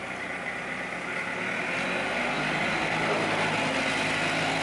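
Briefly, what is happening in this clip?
Yale diesel forklift's engine running as the truck manoeuvres.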